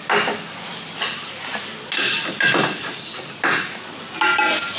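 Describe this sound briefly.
Steel tools clanking on a lathe's compound slide and Multifix tool post as a tool holder is lifted off and a long spanner is fitted onto the tool post's clamping nut.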